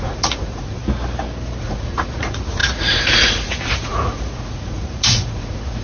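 Guitar cable jacks being pulled from and handled around a noise reducer pedal: a few faint clicks and one louder, sharp pop near the end, over a steady low amp hum.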